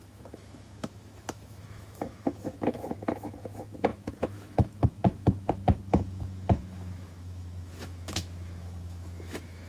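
A run of light taps on a tabletop as trading cards and a card pack are knocked against it, coming about three a second and loudest near the middle, then stopping.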